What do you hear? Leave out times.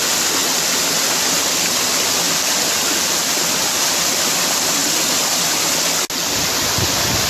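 Small waterfall splashing into a pool: a steady rush of falling water.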